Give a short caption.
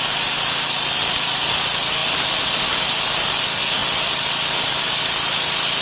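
Troy-Bilt 2200 psi pressure washer with an oscillating tip spraying a concrete sidewalk: a steady, loud hiss of high-pressure water, with the machine's engine running faintly underneath.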